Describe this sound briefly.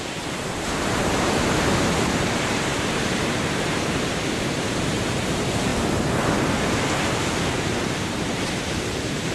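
Surf washing on a sandy shore with some wind, the noise swelling and easing in slow waves.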